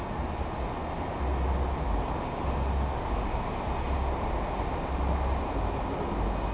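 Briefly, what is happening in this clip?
Insects chirping in a steady repeating pattern over a low, gusty rumble.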